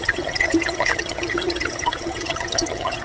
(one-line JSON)
{"title": "Mlin Ruhr, Rijeka, Rjecina river", "date": "2010-06-03 14:38:00", "description": "Rijecina river in a Summer time. Location: ex industrial mill complex Ruhr (19. century.)", "latitude": "45.35", "longitude": "14.46", "altitude": "119", "timezone": "Europe/Zagreb"}